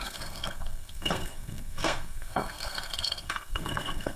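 Mixed raisins scooped by hand from a ceramic bowl into a ceramic mug: soft rattling with a few sharp clinks of crockery.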